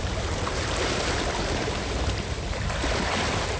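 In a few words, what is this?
waves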